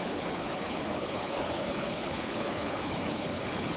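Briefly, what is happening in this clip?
Steady jet engine noise from an airliner on the apron, with no distinct events.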